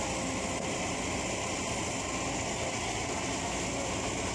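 Caterpillar E120B hydraulic excavator's diesel engine running steadily as the machine works, with one sharp tick about half a second in.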